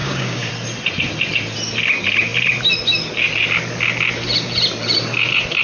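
Birds singing, a run of short repeated chirping phrases, over a steady low hum.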